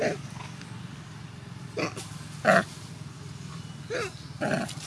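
A female long-tailed macaque gives five short calls a second or so apart, each sliding in pitch, with the third the loudest. The calls are a mother calling for her missing baby.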